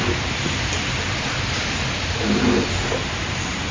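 Steady, even background noise of a factory floor, with a single faint click about a second in.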